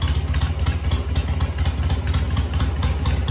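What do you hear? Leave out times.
1979 Harley-Davidson Super Glide's Shovelhead V-twin engine idling with the choke on, just started, with a steady, rapid beat of firing pulses.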